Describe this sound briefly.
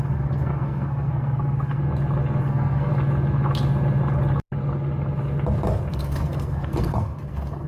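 A pot of broth at a rolling boil over a steady kitchen-appliance hum.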